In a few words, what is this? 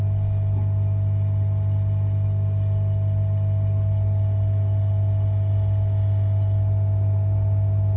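electrical hum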